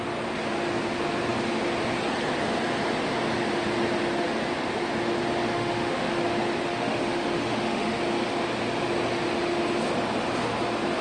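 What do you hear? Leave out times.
Steady hum inside a Hong Kong MTR train carriage.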